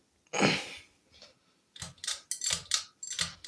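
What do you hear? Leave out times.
Bursts of clicking and light rattling from a hand handling a Harbor Breeze ceiling fan's light kit and pull chain, coming in about four groups.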